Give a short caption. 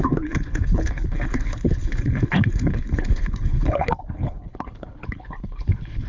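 Underwater audio through an action-camera housing: water noise full of short crackling clicks.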